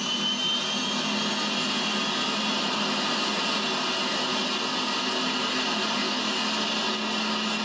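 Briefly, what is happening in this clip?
Film soundtrack of the Icarus spacecraft sunk underwater: a loud, steady rushing noise under a low hum.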